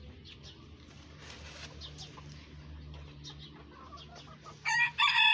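A rooster crows once near the end, a loud long call; before it there are only faint scattered ticks over a low hum.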